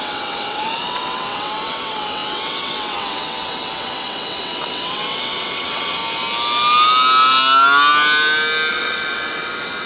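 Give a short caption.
Brushless electric motor and propeller of a micro RC J-3 Cub on skis.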